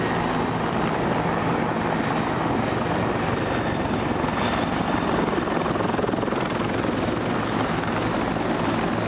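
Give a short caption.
Several helicopters, a Bell 412 and a Westland Lynx among them, flying low past.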